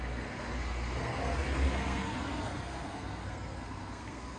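City street traffic: a car drives past close by, its noise swelling to a peak about two seconds in and then fading.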